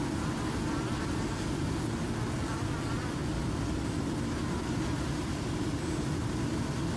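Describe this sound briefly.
A honey bee buzzing its wings over a steady low outdoor rumble.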